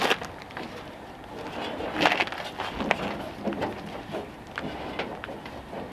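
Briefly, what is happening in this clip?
Irregular rustling, scraping and light knocks of a textured rubber mat being trimmed with shears and pressed into place inside a car trunk.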